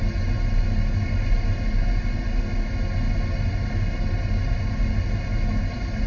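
Water-circulation and pump noise in a fish-farming tank: a steady low rumble with a faint hum of several steady tones above it.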